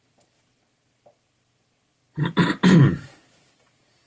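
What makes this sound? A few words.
throat clearing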